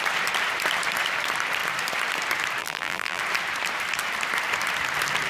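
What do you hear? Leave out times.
Theatre audience applauding steadily, a dense patter of many hands clapping at an even level.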